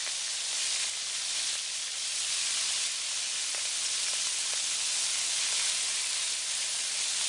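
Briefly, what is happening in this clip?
Shrimp on bamboo skewers deep-frying in hot oil in a metal wok.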